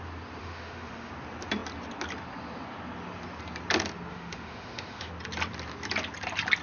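Liquid silver cleaning dip sloshing and splashing lightly in a plastic tub as a metal belt buckle is swished around in it by hand, with one louder splash about four seconds in.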